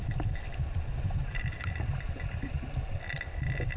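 Muffled underwater water noise picked up by a submerged GoPro in its housing: a steady, uneven low rumble, with a few sharp clicks and two short clusters of high ticking about one and a half and three and a half seconds in.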